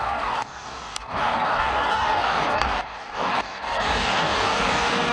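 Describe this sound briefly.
Freight train of flat wagons rolling past at speed.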